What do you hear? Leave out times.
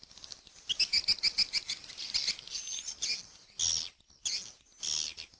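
Edible-nest swiftlets twittering in a dense, fast chatter of high chirps, broken by many short gaps. This is a swiftlet lure call (suara panggil walet), the recording played at nesting houses to draw swiftlets in.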